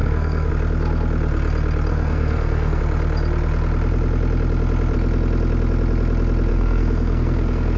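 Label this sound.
engine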